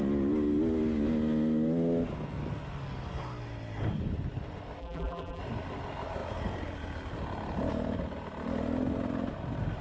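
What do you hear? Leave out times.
Beta RR 300 single-cylinder two-stroke engine revving in about ten bursts of throttle, the pitch climbing under some of them and dropping back between.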